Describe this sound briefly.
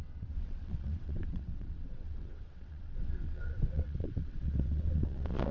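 Wind buffeting a phone microphone over the low rumble of a car moving through traffic, swelling and easing in gusts.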